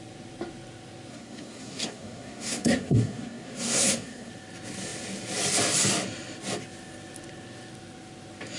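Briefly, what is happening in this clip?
Handling noises as a painted box is turned and set down on a tabletop.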